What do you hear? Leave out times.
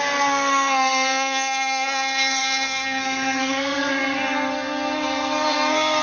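Gas RC speedboat with a QD25 two-stroke marine engine running at speed across the water. It makes a steady, high-pitched buzz whose pitch wavers slightly as the boat carves along.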